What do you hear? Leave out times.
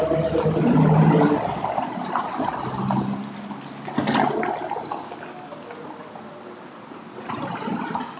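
Water rushing and splashing as a Honda Fit hatchback rolls out across wet pavement, with several louder surges of splashing noise over a steady background.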